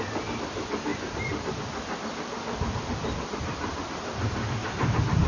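LSWR S15 No. 506 steam locomotive working a train in the distance, its exhaust beats coming as a steady chuffing rhythm that grows louder about four and a half seconds in as it approaches.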